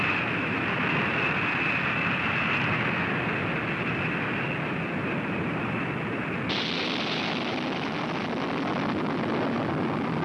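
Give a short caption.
Jet engines of B-52 Stratofortress bombers at takeoff power.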